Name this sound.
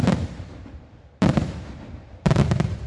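fireworks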